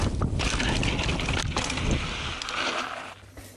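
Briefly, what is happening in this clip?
Wind rushing over the microphone and a mountain bike clattering and rattling over rough trail at speed.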